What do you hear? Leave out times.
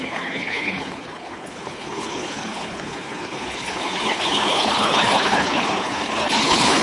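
Road traffic.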